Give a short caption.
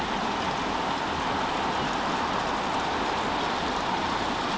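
A steady rushing hiss like running water.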